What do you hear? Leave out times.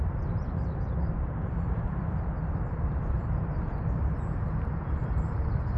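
A steady low rumble with faint bird chirps high above it.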